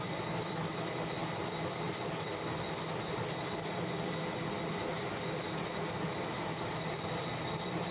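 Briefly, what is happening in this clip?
Fracino Roastilino coffee roaster running, a steady mechanical whir and hiss while the beans churn in its glass roast chamber.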